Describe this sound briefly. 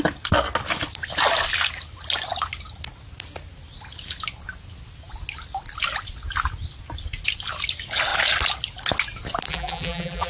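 Hands and legs squelching and sloshing through thick, wet mud as the hands feel through it for fish, with drips and small splashes of muddy water.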